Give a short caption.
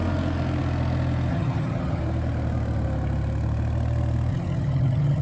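Farm tractor's diesel engine running steadily as it plows through the flooded mud of a paddy field.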